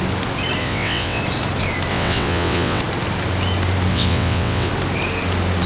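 A single sharp metallic click about two seconds in from the Leatherman Skeletool multitool's knife blade and lock being worked by hand, over a low steady hum with faint bird chirps.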